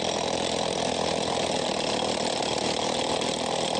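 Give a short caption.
Engine-driven road-building machinery running steadily and loudly, one continuous engine drone without pauses.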